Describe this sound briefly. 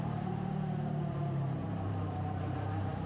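Small-displacement supermoto motorcycle engines revving inside an underground car park.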